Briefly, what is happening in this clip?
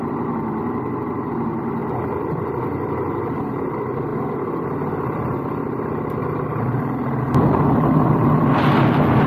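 KTM 790 Adventure's parallel-twin engine idling steadily.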